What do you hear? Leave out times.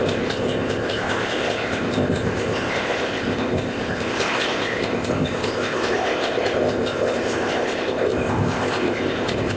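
Double-stack intermodal container cars of a long freight train rolling past close by: a loud, steady rumble and rattle of steel wheels on the rails, with a few faint knocks.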